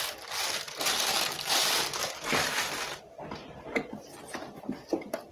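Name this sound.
plastic bag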